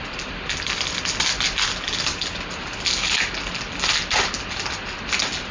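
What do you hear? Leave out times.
Foil trading-card pack (Panini Elite) being torn open and crinkled in the hands.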